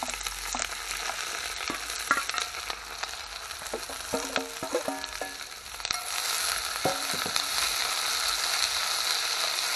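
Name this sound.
frying vegetables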